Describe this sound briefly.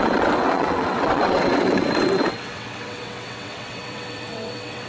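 Bissell PowerLifter upright vacuum running on a rug with a steady motor whine.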